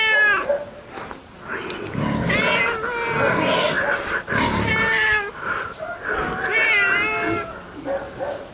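Tabby cat meowing in a string of four or five drawn-out calls, the first falling in pitch: an annoyed cat being pestered to play.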